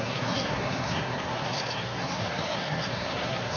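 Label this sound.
ambience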